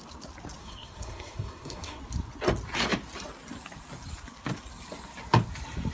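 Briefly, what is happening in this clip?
Low wind rumble on the microphone with a few scattered knocks.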